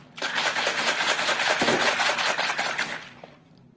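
Powdered Schmoylent and water shaken hard in a plastic Soylent pitcher with a snap-on lid, a fast rattling slosh while the drink is mixed; it stops about three seconds in.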